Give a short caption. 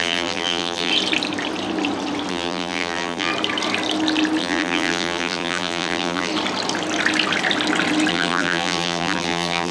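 Water running from a tap and splashing in a sink, over a faint steady hum.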